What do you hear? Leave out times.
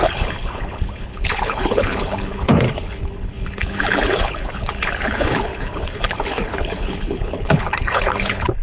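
Paddling a plastic fishing kayak: paddle strokes in the water and knocks against the hull.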